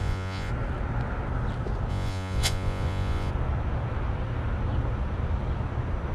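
Steady low outdoor rumble on the microphone, with one sharp click about two and a half seconds in from the baitcasting reel being worked just after a cast.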